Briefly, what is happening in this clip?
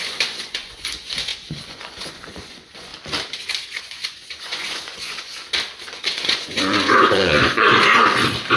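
American Staffordshire terrier x American bulldog puppies play-fighting: faint scuffles and small clicks of paws on newspaper.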